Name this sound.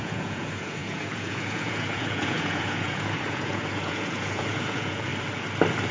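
frying pan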